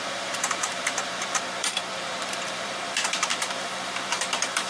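Computer keyboard keys being pressed while typing at a DOS prompt: short runs of quick keystrokes, with one louder single keystroke about two seconds in.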